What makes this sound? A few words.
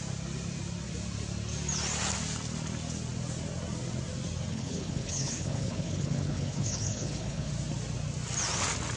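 bird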